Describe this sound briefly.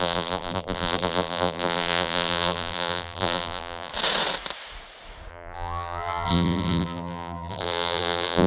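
Firework display: dense, continuous crackling and popping of shells and cakes bursting in the air.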